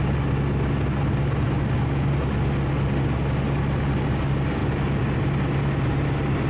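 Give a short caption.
Motor and propeller of a radio-controlled aircraft running at steady speed, heard from the onboard camera as a constant low drone with rushing air and a faint high whine, with no change in pitch.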